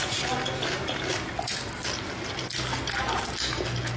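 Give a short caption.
Utensils clicking and scraping against bowls and plates while eating.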